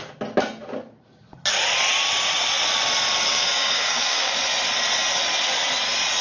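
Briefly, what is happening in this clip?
A power tool running in two long spells, with a few sharp metal clicks between them.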